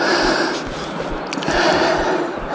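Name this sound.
breathing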